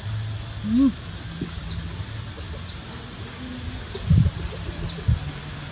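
Outdoor bird calls: short high chirps repeating about twice a second. They are joined by a few louder low sounds: a short rising call about a second in, and two brief low knocks near the end.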